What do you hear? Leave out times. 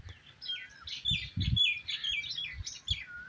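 Wild birds calling.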